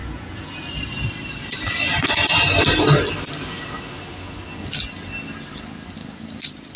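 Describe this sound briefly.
Kitten playing with a wand toy made from a facial-hair removal spring: scattered sharp clicks and rustles as the wire spring and paws hit the quilted mattress.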